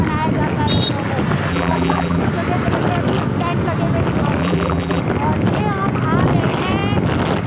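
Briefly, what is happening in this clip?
Wind buffeting the microphone and steady road and traffic noise while moving along a road in the open, with short high chirping calls over it throughout.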